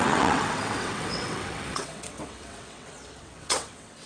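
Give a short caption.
A motor vehicle passing by.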